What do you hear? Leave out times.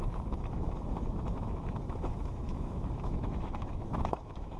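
Mountain bike descending a rocky trail: tyres crunching over loose stone, with frequent knocks and clatter from the bike over a steady low rumble.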